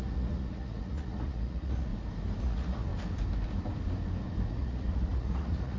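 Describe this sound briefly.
Cable-hauled Great Orme Tramway car running downhill on its rails: a steady low rumble with scattered light clicks and knocks.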